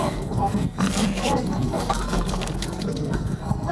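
Mountain bike rolling over a rough dirt trail, with a steady low rumble of wind on the camera microphone and small knocks and crunches from the tyres. A brief vocal sound comes right at the start.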